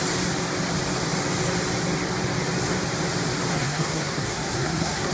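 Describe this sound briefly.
Paint spray booth ventilation running during spray painting: a steady rush of air with a constant low motor hum.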